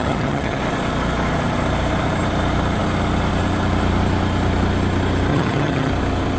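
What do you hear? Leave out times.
Kenworth T680 semi truck's diesel engine idling steadily with a low, even throb.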